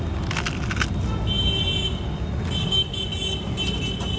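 Street traffic rumbling, with a vehicle horn sounding briefly about one and a half seconds in and then held for nearly two seconds from about the three-second mark. A few sharp metal clinks come about half a second to a second in.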